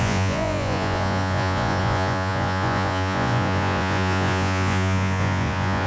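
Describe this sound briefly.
Semi-truck tractor's diesel engine idling steadily at the kerb.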